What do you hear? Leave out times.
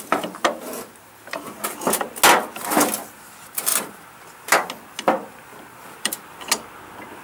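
Repeated sharp metal clinks and knocks of tools and parts being handled during mower repair work.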